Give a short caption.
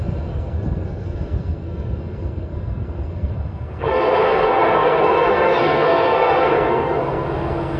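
Loaded covered hopper cars of a freight grain train roll past, with steady rumble and wheel clickety-clack.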